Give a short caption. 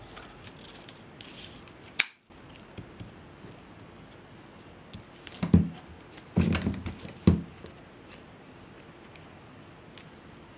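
Hands handling jute thread and tools on a craft table.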